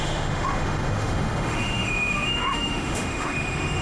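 A few short, high animal calls, dog-like yelps, scattered over a steady low hum and a faint high steady tone.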